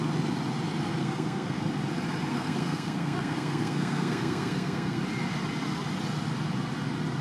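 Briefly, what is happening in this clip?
Steady low outdoor background rumble, even throughout, with no distinct events.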